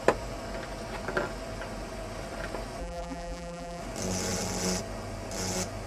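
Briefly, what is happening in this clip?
Hand-held engraving drill cutting into an optical crystal glass bottle: short gritty hissing bursts each time the bit bites the glass, with the small motor running steadily between cuts.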